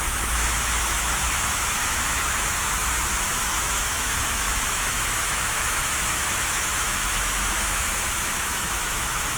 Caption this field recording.
short walk around fountain at Novi trg, Ljubljana. water sounds reflecting on things and walls around the fountain. weekday morning, not many people around. (Sony PCM D50, DPA4060)